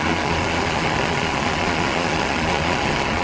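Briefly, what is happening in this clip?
A 2012 Nova Bus LFS articulated city bus idling at the curb, a steady engine and fan drone.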